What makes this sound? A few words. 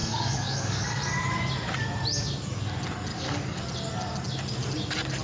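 rooster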